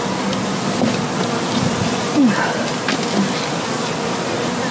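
Honeybee colony buzzing inside a wooden hive box, a steady low hum heard close against the side of the hive, with a couple of faint clicks.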